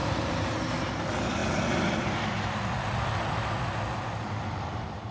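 A bear's long, deep roar, held steady and then dying away near the end.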